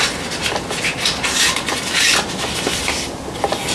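Packaging rustling and scraping in short bursts as hands lift items out of a cardboard box of foam packing peanuts.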